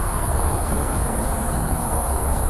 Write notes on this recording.
Cicada cry, traffic sound, In the bamboo edge